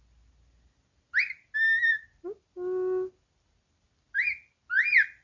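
Cockatiel whistling in short phrases: a quick rising note and a held whistle about a second in, a lower held tone a second later, and two quick rising-and-falling chirps near the end.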